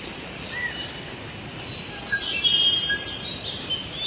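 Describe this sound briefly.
Forest ambience.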